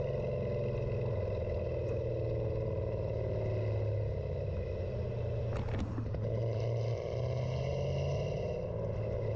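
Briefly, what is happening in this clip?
Cammed Camaro SS V8 running through its MBRP exhaust at highway speed, a steady exhaust drone with no long full-throttle rise in revs, heard close to the tail of the car.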